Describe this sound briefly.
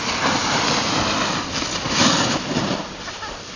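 Snowboard sliding and scraping downhill over packed snow, with wind rushing across the microphone.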